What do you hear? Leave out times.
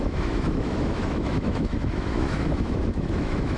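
Motorcycle engine running with its pitch rising and falling as the revs change, under steady wind noise on the microphone.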